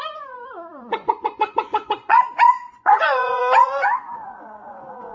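Small Chihuahua-type dog howling: a wavering howl, a quick run of short yelps about six a second, then a loud howl that slides slowly down in pitch and lasts over two seconds.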